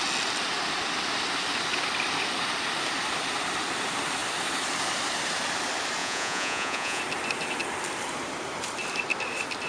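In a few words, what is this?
weir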